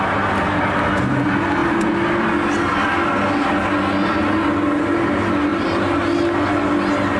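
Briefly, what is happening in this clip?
Loud live industrial-metal band sound heard from within the audience: a dense, droning wall of sustained distorted chords without a clear beat.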